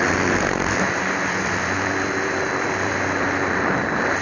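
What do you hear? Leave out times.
Model airplane's motor and propeller running hard with loud wind rush, heard from a camera on the plane.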